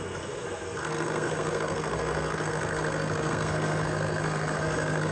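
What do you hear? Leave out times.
A milling machine running and cutting a small metal part.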